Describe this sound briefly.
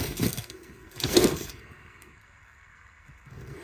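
Scattered knocks and rustles of someone moving about and handling things in a room, in two clusters.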